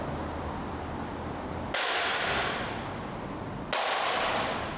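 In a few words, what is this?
skateboard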